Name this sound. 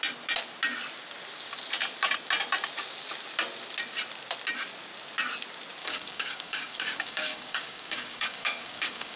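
frying eggs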